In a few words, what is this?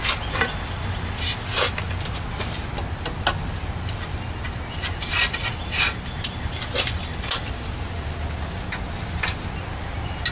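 wrench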